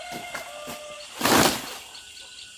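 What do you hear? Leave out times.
Knife blade chopping through taro stalks: a few sharp strikes, four of them standing out, the last the loudest. Under them a steady, faint high insect drone.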